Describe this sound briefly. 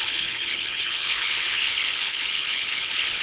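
Marinated chicken pieces sizzling steadily in hot olive oil on a ridged grill pan, with more pieces being laid into it.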